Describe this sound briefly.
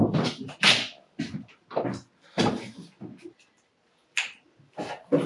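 A string of about a dozen short knocks and clatters at uneven intervals.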